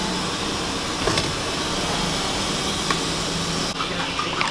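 Steady hum and hiss of a busy food stall's background, with a few light clinks of a spoon against plates and containers as food is served.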